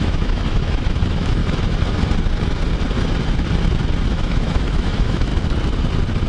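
Steady wind rumble on the microphone mixed with the engine and road noise of a Can-Am Spyder three-wheeled motorcycle riding at a constant speed.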